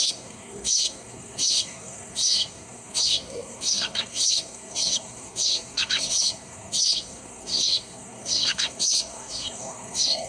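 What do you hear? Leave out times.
House sparrows chirping.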